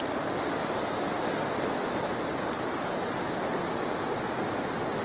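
Steady rushing of flowing water, with a few drips falling from a lifted landing net at the start.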